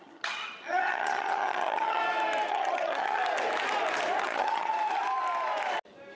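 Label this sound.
baseball bat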